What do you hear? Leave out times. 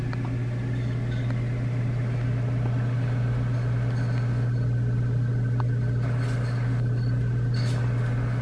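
Steady electric hum of reef aquarium pumps, with a few faint clicks and taps over it.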